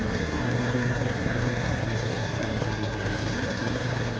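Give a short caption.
Snowmobile engine running under way, its pitch climbing and falling as the throttle is opened and eased off.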